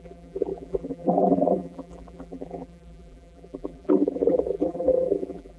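Stomach growling: irregular gurgling rumbles with small pops between them. The loudest comes about a second in, and a longer one follows after about four seconds.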